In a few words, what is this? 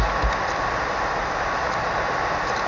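keyboard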